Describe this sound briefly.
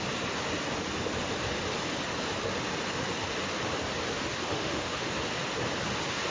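Waterfall plunging into a rock-walled pool: a loud, steady rush of falling water that never lets up.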